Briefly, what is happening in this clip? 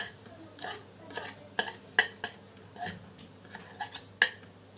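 A metal spoon scraping and tapping on a stainless steel plate as spice powder is pushed off it into a pressure cooker. It makes an irregular string of sharp clinks and scrapes, a few of them louder.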